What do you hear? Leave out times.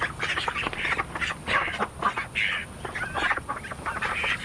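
A flock of Australian spotted ducks quacking continuously, many short calls overlapping, as they forage for worms in freshly turned soil.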